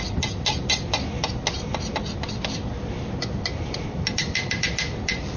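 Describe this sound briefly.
Spatula tapping and scraping against the inside of a glass mortar, knocking powder out.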